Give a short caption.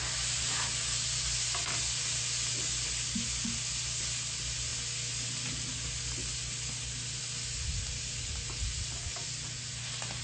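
Ground pork frying on the griddle of a wood-fired stove, sizzling steadily while a utensil stirs it with scattered scraping clicks.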